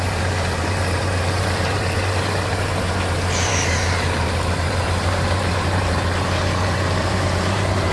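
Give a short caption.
Case IH 1455 XL tractor's six-cylinder diesel engine running steadily under load while pulling a reversible plough and packer through the soil.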